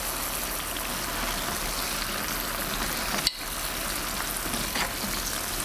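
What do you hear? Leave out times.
Malasada dough frying in hot oil.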